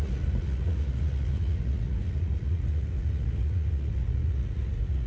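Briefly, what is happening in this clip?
Freight cars of a long mixed freight train rolling past close by: a steady low rumble of steel wheels on rail.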